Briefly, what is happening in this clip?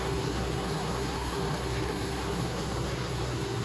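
Small gasoline engine of a Countyline 25-ton hydraulic log splitter running steadily as rounds are split.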